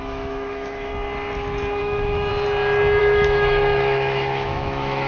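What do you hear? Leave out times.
Engine and propeller of a large radio-controlled model aircraft droning steadily in flight.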